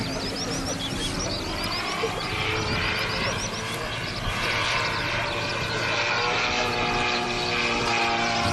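Radio-controlled aerobatic model airplane flying, its motor and propeller note falling and then rising in pitch as it maneuvers.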